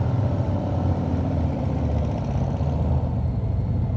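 Harley-Davidson V-twin motorcycle engine running steadily at low speed.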